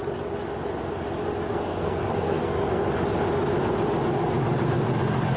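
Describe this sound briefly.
Diesel-hauled train approaching and passing close by a station platform: a Class 37 diesel locomotive's engine grows louder as it nears.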